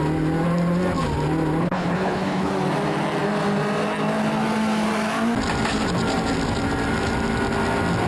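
Toyota Corolla rallycross car's engine running hard under load, its note climbing slowly and then holding, heard from inside the car. About two seconds in, the sound cuts to trackside for a few seconds, with less low rumble and more hiss, before switching back to the in-car sound.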